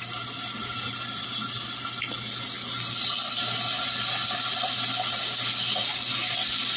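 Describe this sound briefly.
Deer heart strips sizzling in butter in a frying pan, the sizzle building steadily louder as more strips go in. A few light clicks and taps sound as the pieces are laid in the pan.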